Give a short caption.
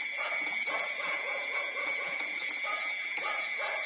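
Newborn puppies whimpering and squeaking while they nurse, in short irregular calls. Scattered sharp clicks and a steady high-pitched whine run underneath.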